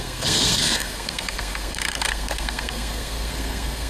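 Rustling of tall grass with scattered sharp clicks from movement close to the microphone, over a low steady rumble. There is a longer rustle about half a second in and a shorter one around two seconds in.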